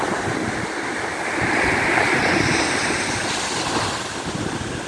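Strong offshore Santa Ana wind buffeting the phone's microphone in a rumbling rush, over the wash of surf on the shore; the rush swells louder about halfway through.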